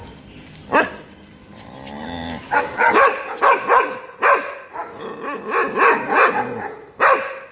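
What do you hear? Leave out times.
Dogs barking.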